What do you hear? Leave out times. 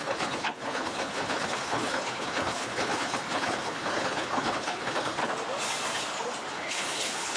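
The 1928-built Amemiya No. 21 forest-railway steam locomotive running with its train, steam hissing over the steady running noise of the train on the rails.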